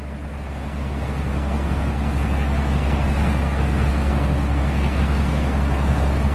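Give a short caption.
Rotary snowplow train working through deep snow: a steady rumble with a rushing noise.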